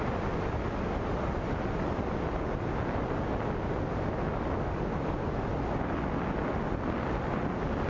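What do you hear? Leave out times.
Steady rush of airflow over the onboard GoPro camera's microphone on a Skywalker 1900 RC glider in flight.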